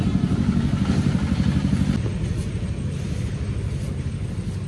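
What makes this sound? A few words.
engine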